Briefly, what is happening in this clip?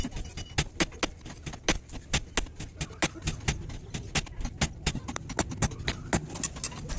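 Hand hammers striking red-hot steel on an anvil while forging an aruval billhook blade.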